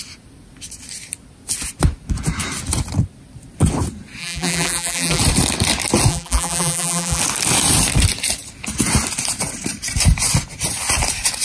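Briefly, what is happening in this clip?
Hands unpacking camera accessories: plastic wrap and paper handled and crinkling in irregular bursts.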